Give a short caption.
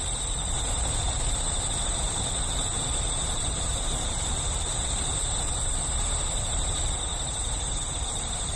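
Crickets and other autumn night insects trilling in a steady, unbroken chorus, over a low steady rumble.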